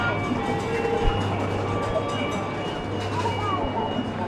Weymouth Beach 2010 recorded by David Rogers for PVA / World listening day